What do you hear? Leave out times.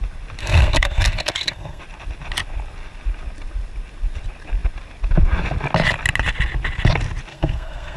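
Irregular handling noise close to a body-worn camera's microphone: rustling and knocks in several clusters, with a few sharp clicks and a low rumble of wind buffeting, as a freshly caught fish is handled and put away.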